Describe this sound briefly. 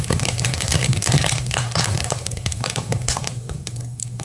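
Hinoki (Japanese cypress) wood burning: the fire crackles with frequent, irregular sharp pops and snaps over a steady low hum.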